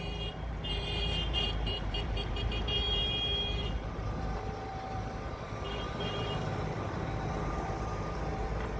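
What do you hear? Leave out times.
Large diesel tractors, a John Deere and a New Holland T7, running and driving past slowly.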